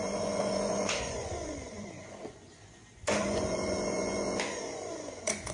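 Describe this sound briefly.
Latina electric coffee grinder grinding beans on a coarse setting.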